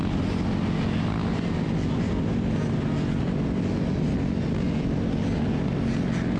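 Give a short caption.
Engines of a large pack of dirt bikes and ATVs running together on the road, a steady droning mix of many motors.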